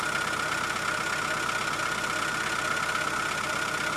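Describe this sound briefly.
Heavy diesel machinery, an excavator and dump trucks, running steadily: an even engine drone with a constant high whine over it.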